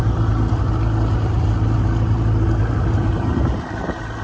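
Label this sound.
boat engine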